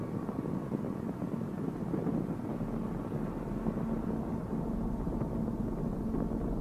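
Steady engine drone with a constant low hum and noise underneath, holding level throughout.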